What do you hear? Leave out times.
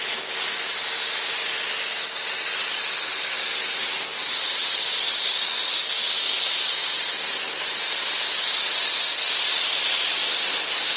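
SATAjet 1000 B RP gravity-feed spray gun hissing steadily as it sprays 2K primer, the rush of air and atomised primer swelling and easing slightly with each pass.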